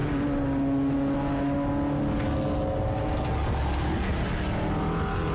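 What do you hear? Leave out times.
Race car engine at speed, heard from inside the open, caged cockpit with heavy wind noise. The engine holds a steady note.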